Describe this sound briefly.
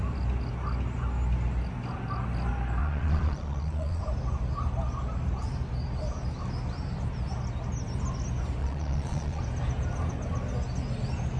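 Outdoor ambience: a steady low rumble with faint, scattered high chirps of small creatures such as insects or birds.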